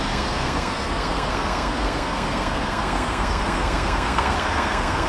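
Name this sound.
jet airliner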